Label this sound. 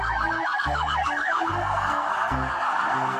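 siren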